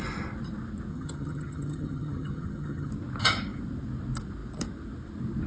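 A few small, sharp clicks over a faint low hum, the loudest a little past halfway and another near the end: metal tweezers and a soldering iron tip touching a micro switch and the key fob's circuit board as the switch is set in place for soldering.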